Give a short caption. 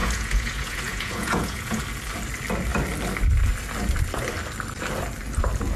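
Garlic butter sizzling gently on low heat in a non-stick pan as cooked lobster halves are laid in and moved with a wooden spoon, with scattered clicks and knocks of shell and spoon against the pan.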